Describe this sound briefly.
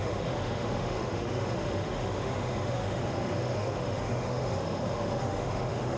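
Jet engine of a military jet trainer heard from inside the cockpit on the takeoff roll: a steady, loud rumble and rush.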